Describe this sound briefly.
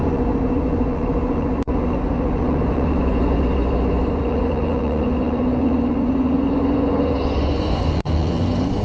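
Stock twin-exit exhaust of a 2009 VW Golf Mk6 1.4 TSI turbo petrol with 7-speed DSG, heard at the tailpipes.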